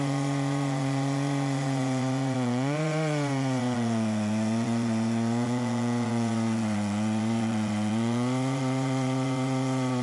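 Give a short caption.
McCulloch Pro Mac 650 two-stroke chainsaw with an ungoverned carburettor.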